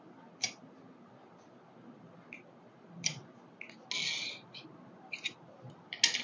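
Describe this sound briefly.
Tailoring scissors cutting through blouse fabric in short, sharp snips at irregular intervals, about a dozen in all.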